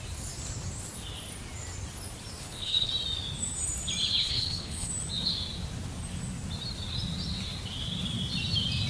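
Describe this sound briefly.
Forest ambience with birds chirping and calling over a steady low rumble.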